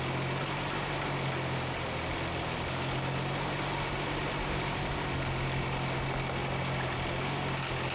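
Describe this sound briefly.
Mini excavator's diesel engine running steadily.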